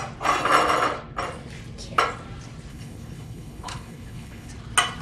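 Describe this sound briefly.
Glass graduated cylinders and beakers clinking against each other and the tabletop, several separate knocks, with borax solution being poured into polyvinyl alcohol solution.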